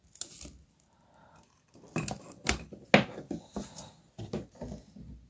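Trading cards and a rigid plastic toploader being handled and set into a plastic display stand: a string of soft clicks and taps, most of them between about two and five seconds in.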